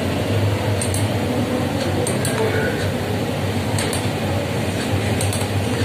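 Computer mouse button clicked several times, each a faint quick double tick of press and release, about once every second or so, over a low steady hum.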